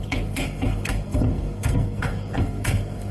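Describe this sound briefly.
A spoon stirring a thick yogurt-and-spice marinade in a glass mixing bowl, clinking and scraping against the glass in quick irregular clicks.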